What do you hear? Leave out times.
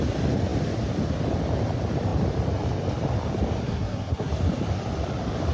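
Small Atlantic waves breaking and washing up the beach in a steady rush, with wind buffeting the microphone.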